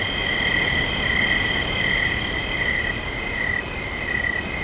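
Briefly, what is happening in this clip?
Crickets chirping at dusk.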